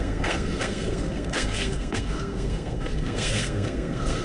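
A few short scrapes and rustles over low steady background noise, with a longer rustle about three and a half seconds in.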